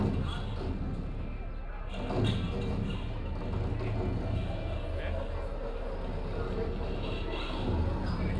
Old Town, Klausenburg, Rumänien - Cluj, Cilelele Clujuli, french performance group point of view
At the street during the Cluj City Festival Cilele 2014. A second recording of sound of the french performance group - scena urbana - point of view.
/276204512560657/?ref=22
international city scapes - field recordings and social ambiences
25 May 2014, 18:20